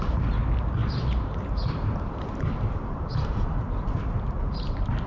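Cat eating wet chicken-in-jelly food close up: irregular wet smacks and small clicks of chewing, roughly one or two a second.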